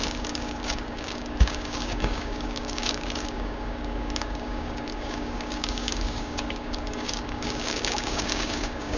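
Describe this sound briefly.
Plastic bag crinkling and rustling as a packaged jersey is handled, with a few sharper knocks.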